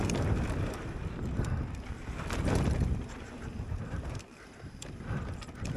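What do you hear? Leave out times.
Mountain bike ridden fast down a dirt trail: tyres crunching over dirt and rock, the bike knocking and rattling over bumps, with wind buffeting the helmet-camera microphone.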